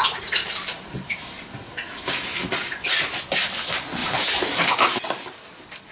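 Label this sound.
water tap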